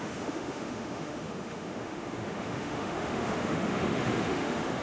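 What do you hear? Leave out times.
Sea waves washing onto a sand-and-pebble beach.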